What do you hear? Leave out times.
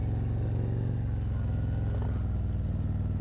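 Harley-Davidson Road Glide's V-twin engine running under the rider as the bike rolls slowly out through a crowd.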